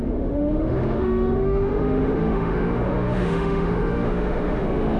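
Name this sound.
car engine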